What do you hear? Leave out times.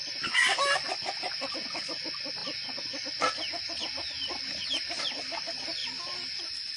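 Chickens clucking and calling over a steady high-pitched insect drone.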